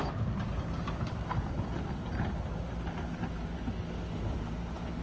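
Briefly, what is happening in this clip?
Sumitomo SH210 hydraulic excavator's diesel engine running steadily under load as the bucket digs and scrapes red laterite soil.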